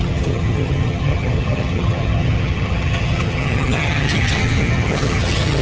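Street ambience: a steady low traffic rumble, with a louder hiss and a few sharp clicks about four to five seconds in.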